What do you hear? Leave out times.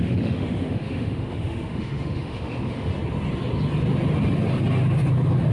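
Steady motor-vehicle engine and traffic rumble, rising and falling a little in level.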